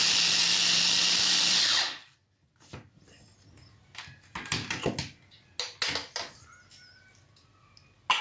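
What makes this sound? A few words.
hand blender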